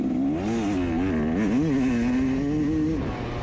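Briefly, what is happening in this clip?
Motocross bike engine heard from on board, revving up and dropping back over and over as the throttle is opened and shut around the track.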